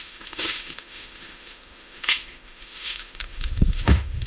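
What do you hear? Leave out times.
Wood being chopped by hand with a bladed tool.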